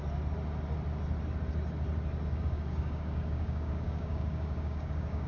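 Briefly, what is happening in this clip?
Steady low engine rumble with a faint steady whine above it.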